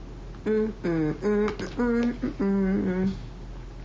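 A woman humming a string of about six short closed-mouth "mm" notes at shifting pitches, sounds of relish while she eats soup.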